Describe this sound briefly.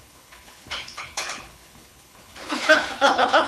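Household kitchen sounds.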